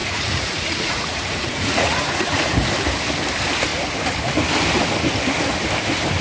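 Pool water splashing and churning as a person slaps the surface with her hands and then plunges in, the splashing getting louder about two seconds in.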